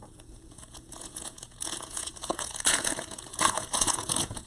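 Shiny wrapper of a Panini Prizm retail basketball card pack crinkling and tearing as plastic-gloved hands rip it open. It comes as a run of crackles starting about two seconds in, loudest just before the end.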